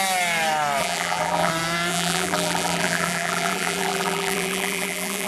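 Small 135cc racing motorcycle engines revving around the circuit. The pitch falls as a bike slows into a turn and climbs again as it accelerates out, with a brief drop about two seconds in and another fall near the end.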